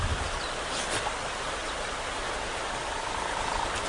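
Steady rush of flowing river water, with a few soft bumps and clicks of the camera being handled in the first second or so.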